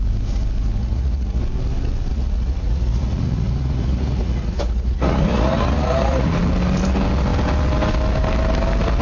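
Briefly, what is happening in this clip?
Subaru EJ22 2.2-litre flat-four engine in a VW Type 2 bus, heard from inside the cabin as the bus drives off.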